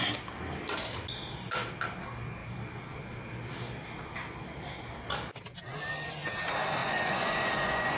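A few light clicks and taps as the BGA chipset is set onto the laptop motherboard. From about five and a half seconds in, a hot air rework gun blows steadily, a hiss with a thin steady whine, heating the chip to solder it down.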